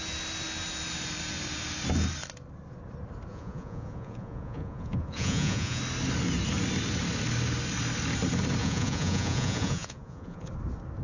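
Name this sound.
cordless drill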